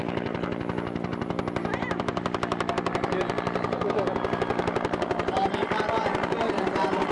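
A Bell UH-1 'Huey'-type helicopter flies low past. Its two-bladed main rotor beats in a rapid, even thudding over a steady engine hum, growing louder as it comes closer.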